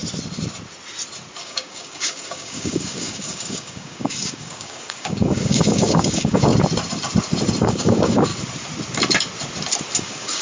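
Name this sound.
hand tools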